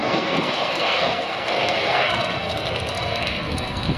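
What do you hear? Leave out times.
Jet engines of an Iberia Airbus A330 on final approach with gear down, a steady rushing jet noise that slowly fades as the airliner passes and moves away.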